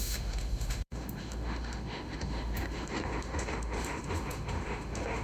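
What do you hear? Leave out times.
A Jack Russell terrier licking peanut butter off a fingertip and a wooden lolly stick: wet licks and lip smacks with small clicks.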